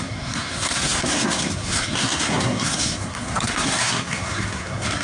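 Paper towels rustling and crinkling as a hand pats and presses them onto damp potato sticks to blot off the water, in soft, irregular pats.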